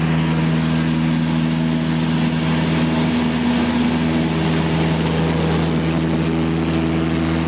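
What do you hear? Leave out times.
Cessna 172's piston engine and propeller heard from inside the cabin, running loud and steady at takeoff power through the takeoff roll and the climb-out.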